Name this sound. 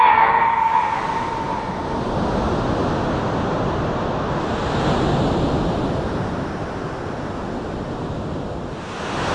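ringing tone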